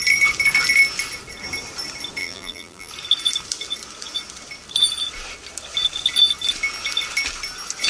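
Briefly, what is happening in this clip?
Hunting dog's collar bell jingling irregularly and without a break as the dog works through the scrub. In places there is rustling of dry brush.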